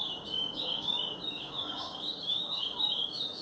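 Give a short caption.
A caged songbird, a male pardo, singing a long, fast, almost unbroken run of high chirping notes.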